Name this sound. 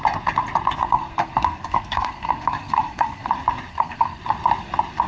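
clip-clop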